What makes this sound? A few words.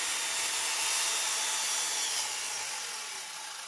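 circular saw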